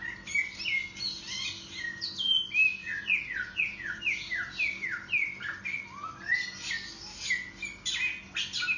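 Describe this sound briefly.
Caged samyong (hwamei) singing vigorously: a long, loud run of fast, varied whistled sweeps and chattering notes in phrases, with only brief pauses.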